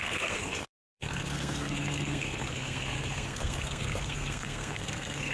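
A small splash as a released crappie drops back into the pond. The sound cuts out for a moment about a second in, then faint, steady outdoor background hiss with a low hum.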